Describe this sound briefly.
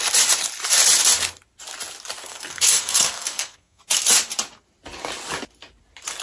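Paper fast-food bags and wrapped burgers crinkling and rustling as they are unpacked and set down on crinkly aluminium foil, in irregular bursts with short pauses between.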